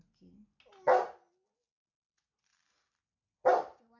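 A dog barks twice, two short loud barks about two and a half seconds apart.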